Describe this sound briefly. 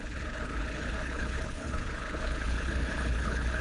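ATV engine running while riding, with wind rumbling on the microphone.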